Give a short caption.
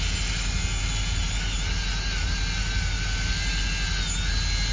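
Machinery running steadily: a low engine drone with a high whine over it that sags in pitch briefly a few times.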